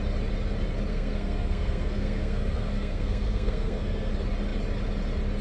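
Steady low hum of a car idling, heard from inside the cabin, with one constant low tone running through it.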